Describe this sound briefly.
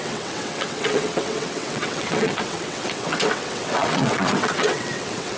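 A fishing handline being hauled in by hand over the side of a small canoe and wound onto a foam float: faint, irregular taps, rubs and short squeaks.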